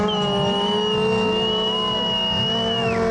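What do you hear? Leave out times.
Racing cars' engines running hard at high revs, several at once. Their pitch holds.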